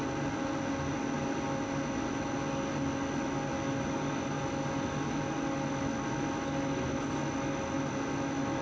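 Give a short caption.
Plastics extruder running steadily while a strand of TPE compound comes out of its die.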